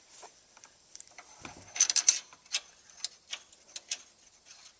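Small metal clicks and clinks of a steel main bearing cap being worked up into place against the crankshaft and block by hand, with a quick cluster of louder clinks about two seconds in and single ticks after as a bolt is brought to it.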